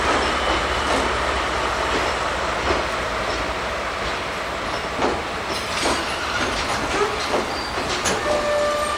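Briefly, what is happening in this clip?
A DE10 diesel-hydraulic locomotive's engine running loudly as it passes, towing an unpowered 103 series electric train.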